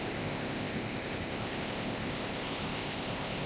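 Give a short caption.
River rapids and a low waterfall rushing steadily: an even, unbroken wash of white water.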